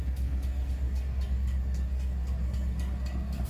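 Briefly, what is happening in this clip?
Union Pacific diesel freight locomotives passing close by with a heavy low rumble.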